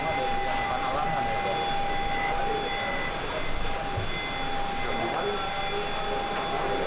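Indistinct voices of people talking close by over a steady vehicle hum from the idling black minivan, with a faint continuous high tone running through it.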